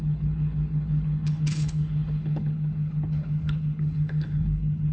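A coin dropped into a plastic bowl of water, a short splash with a few light clicks of handling, over a steady low hum.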